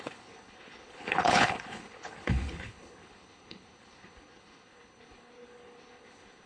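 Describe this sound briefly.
Irregular knocks, scrapes and rustles of someone moving about and handling things in an old wooden house. They come in two busy stretches.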